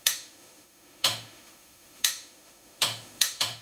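Steel switching armature of a rebuilt dynastarter starter relay clicking shut against its contacts and springing back, worked by hand during a continuity check. It clicks about once a second, then four quicker clicks near the end.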